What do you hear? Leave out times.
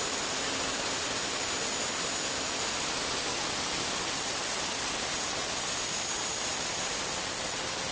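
Turbomeca Astazou 3N2 gas turbine running on a test bench: a loud, steady rushing roar with a thin high-pitched turbine whine.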